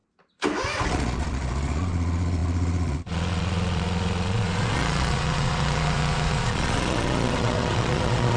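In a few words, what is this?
lawn mower engine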